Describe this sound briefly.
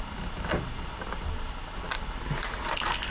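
Handling noises from a boxed action figure in clear plastic packaging.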